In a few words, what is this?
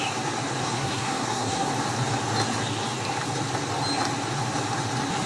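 wind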